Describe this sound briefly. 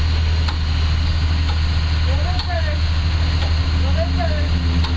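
A bus engine running with a steady low hum.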